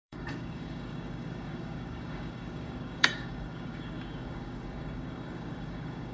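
A knife cutting a soft cake on a plate, with one sharp clink about three seconds in as the metal blade strikes the plate, over a steady low room hum that starts after a moment of silence.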